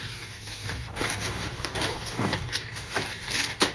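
Paper banknotes being handled and counted through by hand: faint, scattered rustling and flicking of the bills, with a few sharper flicks.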